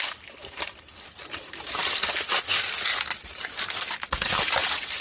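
A hand rummaging through damp soil, dry leaves and grass stems, rustling and crackling in irregular strokes, with a louder scrape about four seconds in.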